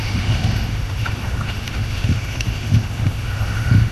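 Kayak paddle strokes, with sea water splashing and lapping against the hull of a sit-on-top kayak, over a steady low rumble.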